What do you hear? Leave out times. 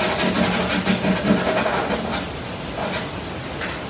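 A charcoal stick scratches and rubs across the canvas in quick, uneven strokes as a figure is shaded in.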